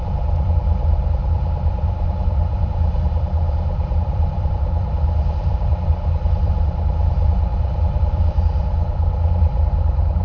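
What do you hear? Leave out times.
Catamaran cruiser's engine running steadily under way: a constant low drone with a steady whine over it.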